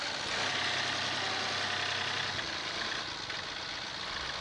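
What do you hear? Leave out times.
John Deere 2038R compact tractor's three-cylinder diesel engine running as the front loader moves up to the trench.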